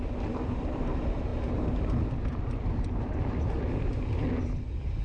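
Wind rushing over a moving camera's microphone with a steady low rumble and scattered rattles and clicks, as from a mountain bike rolling fast down a dirt trail.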